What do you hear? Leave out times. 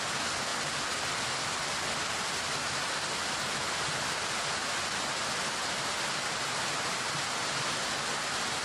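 Small woodland waterfall: water rushing steadily over rocks.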